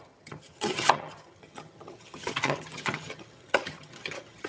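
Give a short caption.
Kitchen prep sounds: a plastic package rustling, and a knife chopping onion on a wooden cutting board in many quick, uneven strokes.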